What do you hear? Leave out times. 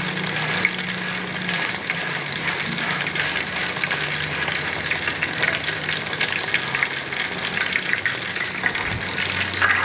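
Beef chapli kababs frying in hot fat-tail sheep (dumba) tallow in a wide, flat iron karahi: a steady, dense sizzle of bubbling fat.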